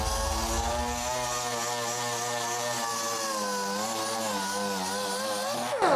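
Pneumatic dual-action sander running against a car door's old paint and rust, a steady whine with slight wavers in pitch, winding down in a falling glide near the end.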